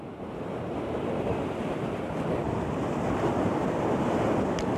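Ocean surf washing over the rocks, a steady rush that builds gradually, with a short click near the end.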